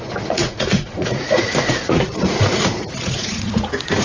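Plastic shrink wrap being peeled and torn off a cardboard trading-card hobby box: faint crinkling with a few sharp crackles.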